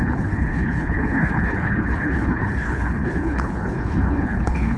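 Steady rumble of a CR400BF Fuxing high-speed electric multiple unit running, heard inside the passenger cabin, with one brief click about three and a half seconds in.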